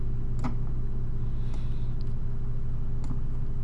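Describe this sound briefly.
A handful of sharp computer mouse clicks at irregular intervals, as a shape is dragged and selected, over a steady low hum.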